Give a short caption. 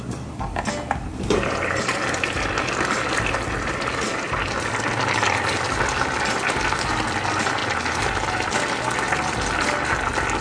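Mackerel in coconut milk simmering in a stainless steel pan: a steady bubbling and crackling.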